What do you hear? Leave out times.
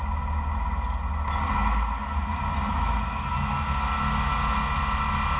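Koehring 440 Spanner dragline's engine and drive machinery running steadily under load while the bucket is worked and hoisted, with a steady mechanical whine above the engine's low running note.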